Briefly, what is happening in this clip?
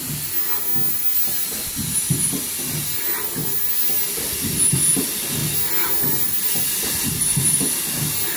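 Automatic folding-mask production machine with exhalation-valve welding running continuously.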